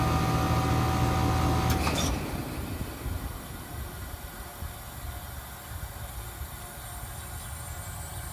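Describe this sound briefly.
Heat pump outdoor unit short cycling.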